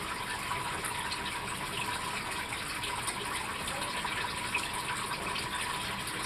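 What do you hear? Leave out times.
Aquarium filter running: a steady rush and splash of water into the tank, with a thin steady tone under it.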